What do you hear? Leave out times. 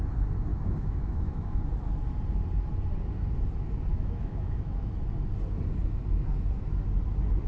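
MRT Yellow Line monorail train running at speed, heard from inside the carriage as a steady, loud low rumble.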